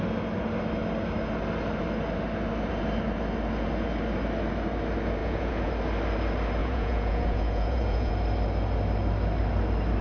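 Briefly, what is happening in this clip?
V/Line N class diesel-electric locomotive running slowly through yard sidings.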